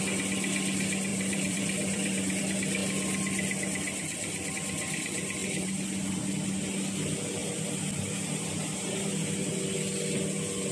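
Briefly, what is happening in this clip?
Automatic facial tissue making machine running steadily.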